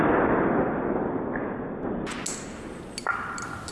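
PCP air rifle shooting at aluminium drink cans: a sudden deep boom that fades over about two seconds, then a few sharp clicks and a crack about three seconds in.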